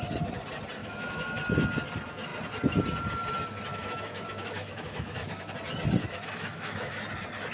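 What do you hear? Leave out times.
A vehicle's steady motor whine at two pitches that waver slightly with speed. A few low thumps of wind or bumps on the microphone come through.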